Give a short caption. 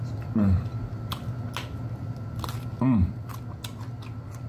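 Close-up eating sounds: a fork clicking on a plate and mouth clicks of chewing.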